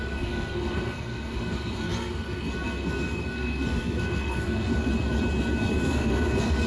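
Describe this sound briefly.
Loaded limestone gondola cars of a freight train rolling past at speed.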